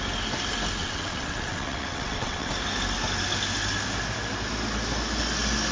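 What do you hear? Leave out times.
Grand Central Class 180 diesel multiple unit passing close by: a steady loud rumble of diesel engines and wheels on rail.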